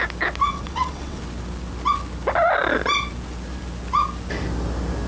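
Pet parrot making short soft chirps and clicks several times, with a longer, rougher call about two and a half seconds in.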